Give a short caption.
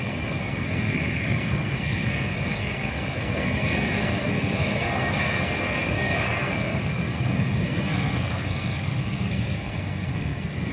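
Boeing 747's four jet engines spooling up to full takeoff thrust.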